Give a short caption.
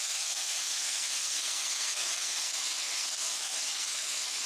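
Wooden chopsticks clicking against a glass bowl as shredded potato is tossed with starch.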